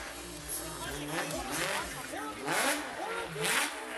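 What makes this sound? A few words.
car engine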